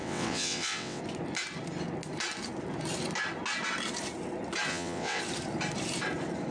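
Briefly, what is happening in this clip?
Charcoal in a forge crackling and clicking as a metal poker stirs it. After a break comes a louder, rougher stretch of scraping and rubbing.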